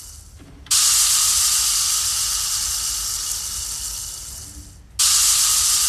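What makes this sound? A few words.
hiss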